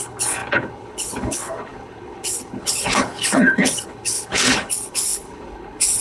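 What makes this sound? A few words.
spray can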